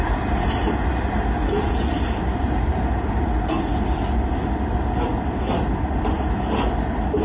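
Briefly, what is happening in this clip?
Distant freight train wagons rolling away on the track: a steady low rumble with scattered sharp clicks.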